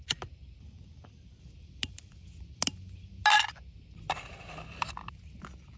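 Handling sounds from hands working with a paper napkin, a petroleum jelly jar and a tin can: several sharp clicks and taps, a brief loud pitched rasp about three and a half seconds in, then about a second of scraping rustle.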